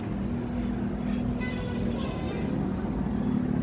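City road traffic at a junction: a steady low rumble with motor scooter engines humming as they pass close by.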